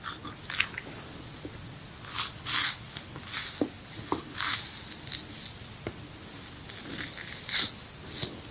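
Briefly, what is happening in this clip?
Frozen kitchen sponge being chewed.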